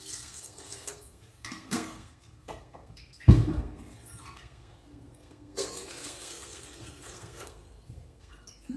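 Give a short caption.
Water being poured from a stainless-steel pot for sugar syrup, in two hissy stretches, between knocks and clanks of steel vessels being handled and set down.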